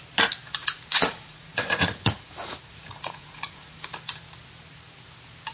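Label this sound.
packaging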